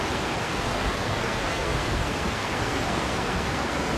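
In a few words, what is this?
ambient noise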